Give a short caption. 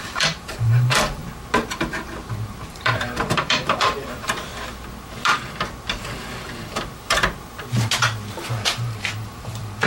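Scattered plastic clicks, knocks and rubbing from the MicroMega Stage CD player's disc drawer as it is slid back into the open chassis by hand.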